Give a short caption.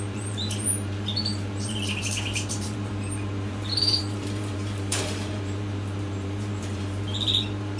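Finch nestlings begging with rapid, high-pitched cheeps while an adult feeds them, with a few lower calls scattered through, over a steady electrical hum.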